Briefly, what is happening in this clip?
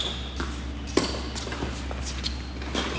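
Tennis balls being struck by rackets and bouncing on a hard court during a doubles rally: a series of sharp pops.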